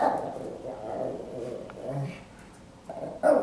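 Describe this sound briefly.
Chihuahua growling and grumbling in a series of short bouts, separated by brief pauses.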